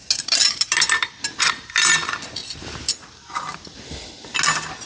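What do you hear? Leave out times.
Steel clutch plates and friction discs of an International 966 hydraulic PTO clutch pack clinking against each other and the clutch drum as they are handled and stacked in. Many separate sharp metal clinks, some ringing briefly.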